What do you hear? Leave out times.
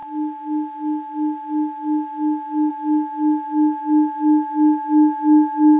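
Singing bowl played by rubbing its rim.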